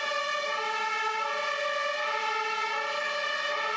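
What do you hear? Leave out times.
Dutch fire engine (tankautospuit) pulling out on an emergency call: its engine grows louder as it comes out.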